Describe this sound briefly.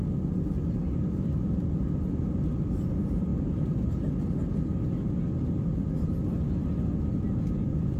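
Airbus A319 cabin noise during the takeoff roll and liftoff: the jet engines at takeoff power with a loud, steady low rumble and a faint steady whine above it.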